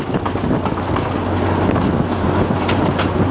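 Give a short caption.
TU4 narrow-gauge diesel locomotive under way, heard from its cab: its V12 diesel engine runs steadily with a constant low hum, over continuous rattling and clicking of the running gear on the track.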